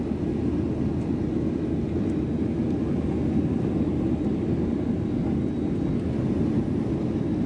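Steady cabin noise of a Boeing 737-800 in its climb after takeoff, heard from a window seat over the wing: the CFM56-7B turbofans and rushing air make a loud, even low rumble.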